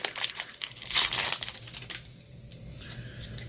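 Foil wrapper of a Pokémon trading-card booster pack crinkling and tearing as it is pulled open, loudest about a second in and dying down after about two seconds.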